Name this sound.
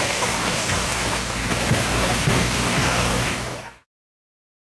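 water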